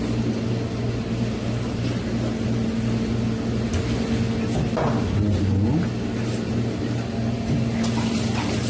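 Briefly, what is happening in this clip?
Steady low machine hum of kitchen equipment.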